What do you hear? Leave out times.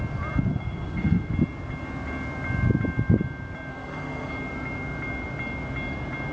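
Railroad grade-crossing warning bells ringing continuously, the crossing activated for an approaching Metra commuter train.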